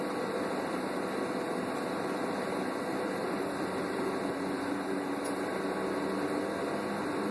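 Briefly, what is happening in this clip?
The Doosan CNG engine of a 2001 New Flyer C40LF transit bus running as the bus drives, heard from the rear of the passenger cabin as a steady hum of several tones that drift slightly in pitch over a bed of cabin noise.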